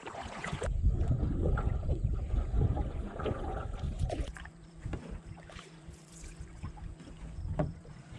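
Water swishing and splashing along the hull of a Wenonah Wilderness canoe as it is paddled, with some wind rumble on the microphone in the first half. About halfway in, the water sound drops and a faint steady low hum comes in.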